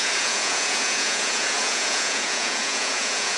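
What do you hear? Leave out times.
Rolls-Royce Trent 970 turbofans of an Airbus A380-841 running with a loud, steady rush.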